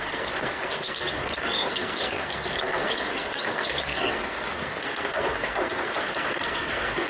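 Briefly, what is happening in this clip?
European goldfinch singing.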